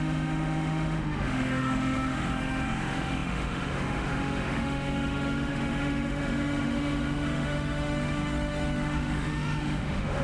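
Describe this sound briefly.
BMW 325is race car's straight-six engine under hard driving, heard from inside the cabin.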